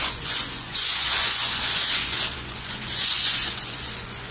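Thin plastic shopping bag and plastic-wrapped meat packs crinkling and rustling as hands rummage through the bag and handle the packs, in repeated loud bursts.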